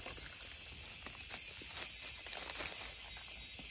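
Steady, high-pitched buzzing chorus of insects, with faint scattered rustles and ticks in dry leaf litter.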